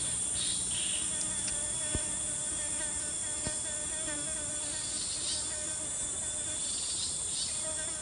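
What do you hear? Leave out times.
Tropical forest insect chorus: a steady, high-pitched drone.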